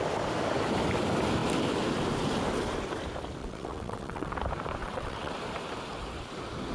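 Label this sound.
ocean waves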